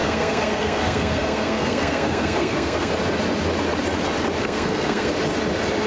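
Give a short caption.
Freight train of tank cars and autorack cars rolling steadily past: continuous rumble and rattle of steel wheels on the rails, with a few sharp clicks along the way.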